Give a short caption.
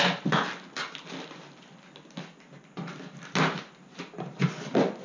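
A cardboard box being opened by hand: re-applied packing tape pulled off and the cardboard flaps pulled open, giving a run of short, sharp crackles and rustles.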